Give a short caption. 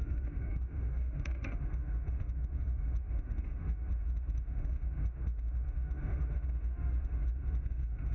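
Wind rushing over a GoPro's microphone on a road bike descending at speed.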